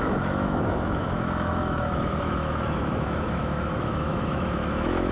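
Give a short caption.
Dirt bike engine running under load as the bike is ridden, loud and close.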